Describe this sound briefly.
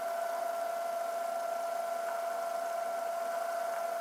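1936 Atlas 12-inch metal lathe running under power during a turning pass, giving a steady, even whine with a light hiss.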